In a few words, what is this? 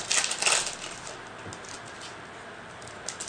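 card pack wrapper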